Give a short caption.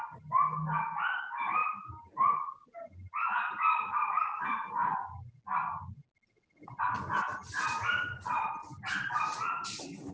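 Dogs giving a long run of short, high-pitched cries.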